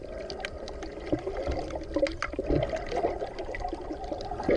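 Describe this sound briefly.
Underwater sound picked up by an action camera in its waterproof housing: a muffled, wavering wash of water movement with scattered sharp clicks, louder in a few swells.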